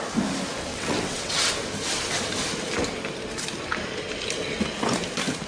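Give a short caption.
Boots scuffing and stepping on brick paving while an Aixam microcar is pushed out by hand, its tyres rolling over the bricks and dry leaves, with irregular knocks and scrapes.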